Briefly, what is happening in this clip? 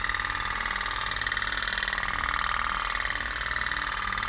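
Candle-heated putt-putt (pop-pop) boat made from a shaving can, running with a fast, steady putter. Water in its sealed boiler flashes to steam and condenses over and over, pushing water out of its two copper tubes and sucking it back in.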